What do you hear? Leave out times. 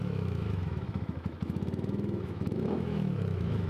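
Yamaha sport motorcycle's engine running at low revs, the pitch dropping and picking up again several times as the throttle is eased and reopened at walking pace.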